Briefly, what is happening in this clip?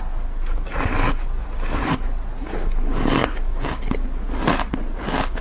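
Soft, crumbly ice being bitten and crunched close to a clip-on microphone, in dense irregular crackles, with a metal spoon scraping and scooping in a plastic tub. A steady low hum runs underneath.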